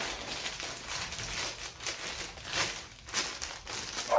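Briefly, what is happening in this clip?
Plastic Lego pieces clicking and rattling as they are handled and snapped together.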